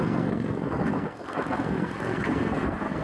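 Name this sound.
wind noise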